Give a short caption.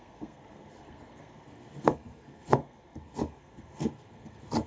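Kitchen knife chopping carrot into chunks on a cutting board.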